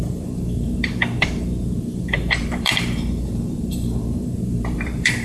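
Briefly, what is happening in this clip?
Scattered light clicks and taps of small metal parts being handled as the shift-cable bracket is fitted on the transmission.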